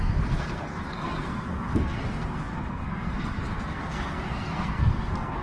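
Water lapping and sloshing against a boat's hull, a steady low wash with a few faint knocks.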